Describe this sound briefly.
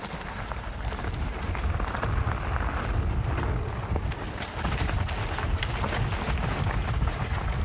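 Wind buffeting the microphone of a camera riding along on a mountain bike, mixed with the rumble and rattle of the bike over the trail.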